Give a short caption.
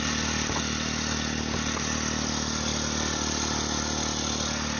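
Outwell Windstorm 12-volt electric tent pump running steadily, a constant motor hum with a hiss over it, as it inflates the air beams of a tent that has not yet reached its set pressure.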